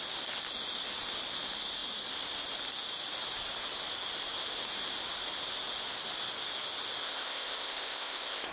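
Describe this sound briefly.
Steady high-pitched chorus of insects droning in dry eucalypt bush.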